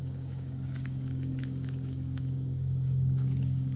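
A distant engine running steadily as a low hum, swelling slightly about three seconds in, with a few faint ticks over it.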